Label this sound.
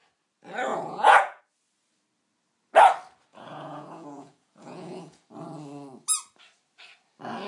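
dog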